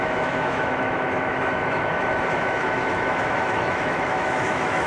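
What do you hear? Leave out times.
ALCO diesel locomotive engine running steadily.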